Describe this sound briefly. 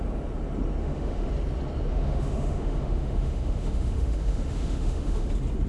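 Car cabin noise on a slow uphill drive.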